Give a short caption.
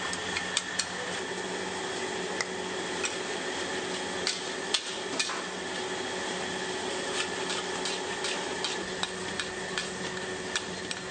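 Metal cooking tool repeatedly clanking and striking against a wok, many sharp irregular strikes, over a steady mechanical hum.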